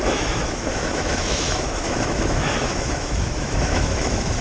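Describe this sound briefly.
Wind noise on the microphone of a skier's camera during a descent, over the steady hiss and scrape of skis sliding and turning on groomed packed snow. The noise swells a few times as the skis bite into turns.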